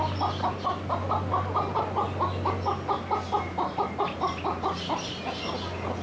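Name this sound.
chicken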